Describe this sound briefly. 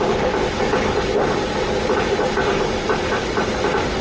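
Melted candle wax trickling from a metal pouring pitcher into glass candle jars: a soft, irregular pattering stream.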